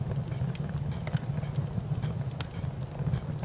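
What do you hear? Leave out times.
Fire crackling: a low steady rumble with irregular sharp pops and snaps scattered throughout.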